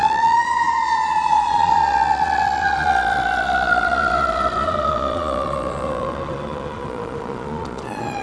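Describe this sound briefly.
Emergency vehicle sirens wailing.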